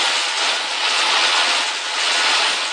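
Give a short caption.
Lighter valve plate-loading machine: a dense, steady rattle of many small metal valve parts, with fine clicks throughout.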